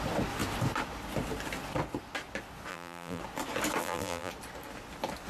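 A cat biting and clawing at a cardboard box: irregular crackles, scrapes and knocks of cardboard, with the sharpest snaps about one and a half and three and a half seconds in.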